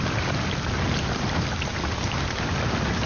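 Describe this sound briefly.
Sandstorm wind driving sand against tent fabric.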